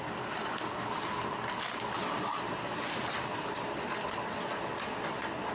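A sheet of skateboard grip tape and its paper packaging being handled and carefully pulled out: soft, scattered rustling and crinkling with a few light clicks.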